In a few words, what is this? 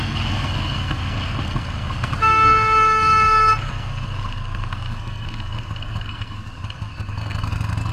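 motorcycle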